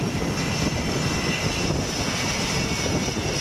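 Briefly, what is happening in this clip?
Military jet engines running on an aircraft carrier flight deck: a steady high whine over a rushing roar.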